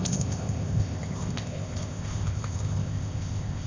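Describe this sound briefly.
Steady low rumble.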